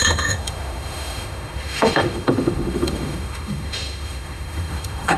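Metal gearbox selector parts of a Vincent Black Shadow engine clinking and knocking against the case as they are worked out by hand: a sharp clink about two seconds in with a couple of softer knocks after it, and another clink near the end that rings briefly.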